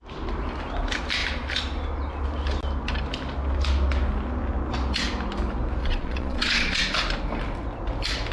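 Airsoft guns firing scattered single shots: about a dozen sharp, irregularly spaced cracks, with a low rumble of wind or movement on the microphone.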